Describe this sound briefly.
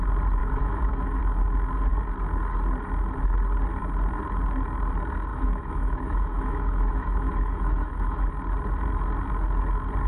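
Steady rumbling noise of a Mongoose Argus fat bike rolling along a dirt and gravel forest track, picked up by a camera mounted on the bike.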